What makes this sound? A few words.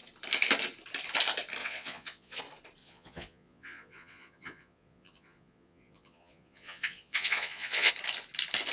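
card pack wrapper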